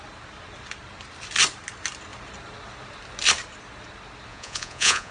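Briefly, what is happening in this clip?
Kitchen knife slicing through a bunch of green onions and knocking on a wooden cutting board.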